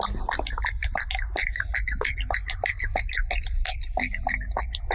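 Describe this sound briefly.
Cat licking and chewing soft chicken breast puree, close-miked.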